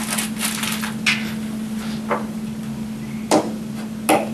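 Small hardware being handled, then a hammer tapping a compression dowel into the end of a furniture board: three sharp strikes, the first about three and a half seconds in.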